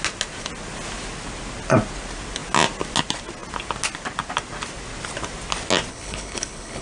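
Scattered small clicks and handling noises as a 1/6 scale action figure's head and neck are moved and tilted by hand, with a quick cluster of clicks at the start and single ticks every second or so after.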